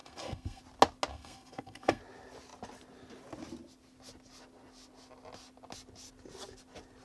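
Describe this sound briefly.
The snap-in clips of an HP Pavilion 24 all-in-one's back cover clicking into place as the cover is pressed home along its edge. Sharp clicks come one at a time.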